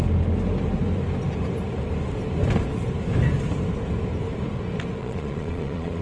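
Daihatsu Terios running at low speed in a fuel-station queue, heard from inside the cabin as a steady low rumble. There are two faint clicks, about two and a half and four and a half seconds in.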